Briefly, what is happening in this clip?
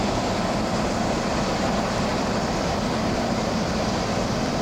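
The engines of the Sado Kisen car ferry Tokiwa Maru running with a steady low drone as the ship unberths and pulls away from the pier.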